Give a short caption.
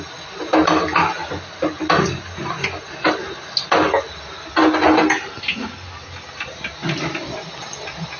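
Gathiya dough being rubbed by hand through a perforated steel ladle laid across a kadhai, the ladle clinking and scraping against the pan rim over and over, with the hiss of the strands frying in hot oil beneath.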